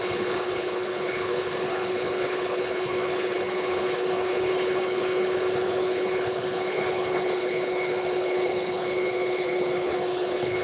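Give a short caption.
Vacuum cleaner running steadily: a constant motor whine over the rush of air.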